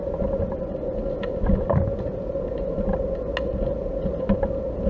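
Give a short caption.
Underwater sound: a steady low hum with scattered clicks and knocks.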